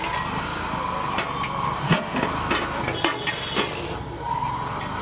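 Busy street noise with a vehicle engine running, over scattered metallic clinks and knocks of a steel ladle against big steel pots and plates as curry is served; background voices in the mix.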